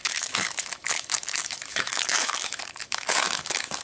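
Foil trading-card pack wrapper crinkling as it is torn open and pulled apart by hand: a dense, irregular run of crackly rustles.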